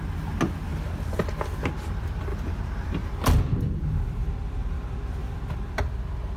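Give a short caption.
Ford E-350 van engine idling, heard from inside the cab, a steady low rumble. A few small clicks.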